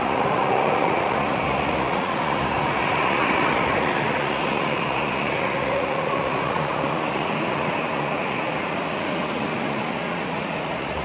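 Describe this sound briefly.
Distant airliner jet engines running at low taxi power.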